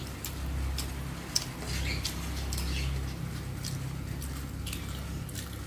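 Eating by hand: sharp wet mouth clicks and smacks of chewing rice, with fingers mixing rice on the plate. A low rumble runs underneath and swells twice in the first half.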